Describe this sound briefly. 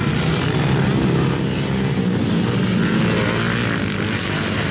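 Several motocross bikes' engines running hard together on the track.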